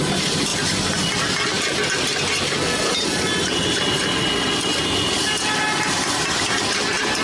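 Noodles being stir-fried in a steel wok over a gas burner: a steady sizzle and burner hiss, with the metal spatula scraping against the wok.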